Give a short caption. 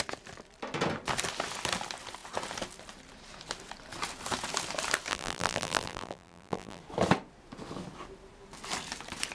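A paper mailing envelope being pierced with a pointed tool and torn open by hand: repeated crinkling and tearing of paper in uneven bursts.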